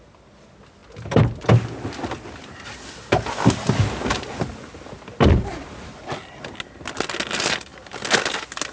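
A potato chip packet crinkling and rustling as a hand rummages in it, with chips crunching, starting about a second in. Two sharp thumps, about one and five seconds in, are the loudest sounds.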